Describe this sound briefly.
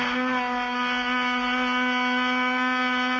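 Radio-controlled boat's motor running with a high, steady drone.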